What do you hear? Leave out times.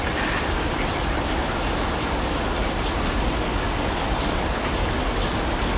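Steady outdoor background noise with a low rumble, and faint, short bird chirps scattered through it, a few standing out a little more.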